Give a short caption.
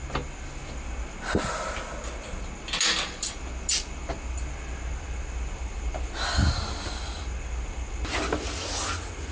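Close handling noises by a wooden door and shoe rack.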